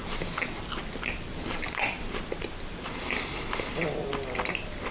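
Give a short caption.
Close-up chewing of a firm-textured chicken mini kabanos, a thin dried Polish pork sausage: irregular wet clicks and smacks of the mouth.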